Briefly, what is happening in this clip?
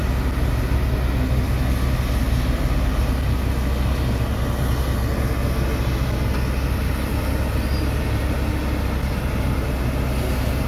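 Hitachi Zaxis 130 amphibious excavator's diesel engine running steadily, mostly low in pitch, while its long-reach boom and arm are worked.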